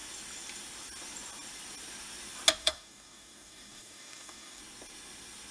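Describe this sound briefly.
A spoon stirring cooked pinto beans in a slow cooker's crock.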